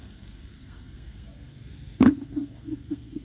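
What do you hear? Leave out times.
A land snail's shell dropped into a plastic bucket.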